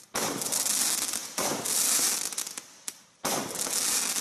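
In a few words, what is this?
firework cake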